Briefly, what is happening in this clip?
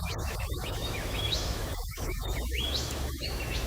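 Fan-tailed cuckoo calling: repeated high, falling trills, each a short run of notes stepping down in pitch, over a low steady rumble.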